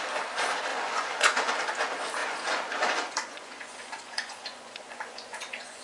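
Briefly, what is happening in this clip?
Shar-Pei puppy chewing raw chicken ribs, the bones crunching and cracking between its teeth.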